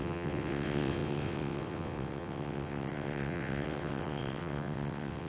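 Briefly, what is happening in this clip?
Street traffic, mostly motorcycles with an occasional car, passing one after another over a steady traffic hum; the sound swells and fades as each vehicle goes by.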